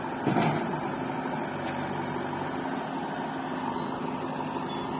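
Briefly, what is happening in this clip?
Diesel engine of a JCB 3DX backhoe loader running steadily at an even pitch while it loads soil into a tractor trolley.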